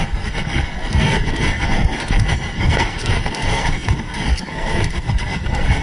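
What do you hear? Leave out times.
Riding noise from a mountain bike on a dirt trail, picked up by a GoPro: a steady rush of wind and tyre noise with scattered knocks and rattles from the bike.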